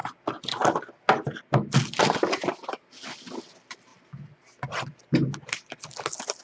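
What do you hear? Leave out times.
A sealed trading-card box being torn open and a pack pulled out.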